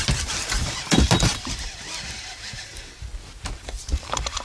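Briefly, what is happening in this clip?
Scattered knocks and thumps inside the boat.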